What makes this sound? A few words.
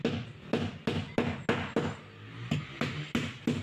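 hammer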